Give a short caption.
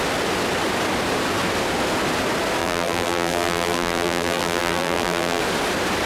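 Steady rush of churned water in a cruise ship's propeller wash and wake.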